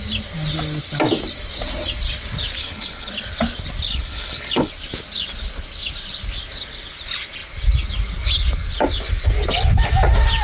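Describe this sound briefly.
Chickens clucking.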